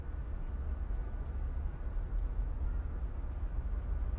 small pond, Shoseien garden, Kyoto - rain